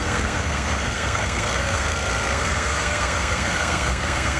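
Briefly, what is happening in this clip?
360 sprint car's V8 engine running flat out around a dirt oval, heard from a camera mounted on the car. The engine note rises and falls as it goes through the turns and down the straights.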